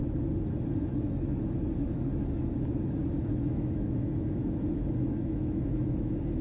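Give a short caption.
Steady in-flight cabin noise of a Boeing 737-700, heard inside the cabin at a window seat: the even rumble of its CFM56-7B jet engines and the rush of air along the fuselage, with a strong low hum and no change in level.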